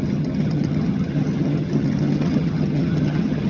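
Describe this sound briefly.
Steady cabin noise inside a Boeing 737-700 on approach with flaps extended: an even, low rush of jet engines and airflow.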